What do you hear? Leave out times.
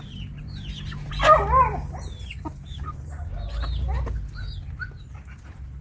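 Young chickens and chicks peeping and clucking as they forage, with many short high peeps throughout.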